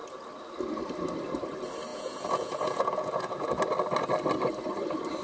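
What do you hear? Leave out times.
Underwater scuba breathing through a regulator.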